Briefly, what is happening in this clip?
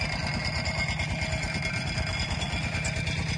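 Engine-driven water pump running steadily as it pumps water out of a fish pond, with a fast, even chugging.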